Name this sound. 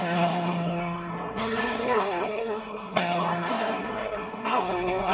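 church bell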